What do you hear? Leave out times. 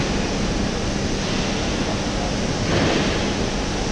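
Single-chain pusher conveyor and its drive motor running, a steady noise with a constant low hum.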